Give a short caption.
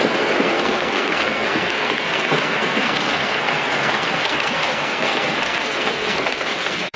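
Hornby OO gauge A4 model steam locomotives hauling carriages around a model railway, a steady running noise of wheels on the rails and the small motors.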